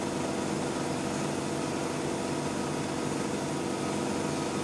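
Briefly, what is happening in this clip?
20 W Raycus fiber laser marking machine running steadily while it engraves a logo black into stainless steel: a constant hum with several steady tones over a hiss.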